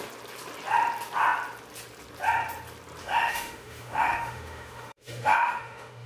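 A dog barking repeatedly, about seven short barks roughly a second apart.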